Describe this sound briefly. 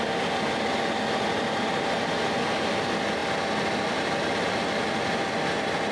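Light aircraft's engine and propeller heard from inside the cockpit, a loud steady drone with wind and rushing noise through the takeoff roll on a grass strip and the climb-out.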